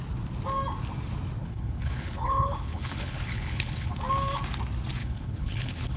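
A bird calling three times, about every two seconds, each call short and steady in pitch, over a steady low rumble.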